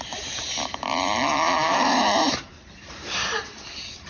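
Staffordshire bull terrier 'talking': a long, grumbling, warbling whine that wavers up and down in pitch and stops about two and a half seconds in, followed by a shorter, quieter one. It is the dog's demanding 'yelling', begging for its ball, which is stuck out of reach behind the couch.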